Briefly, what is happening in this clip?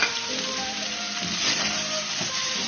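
Chopped onions sizzling in hot ghee in a nonstick kadhai, stirred with a spatula, with a steady frying hiss.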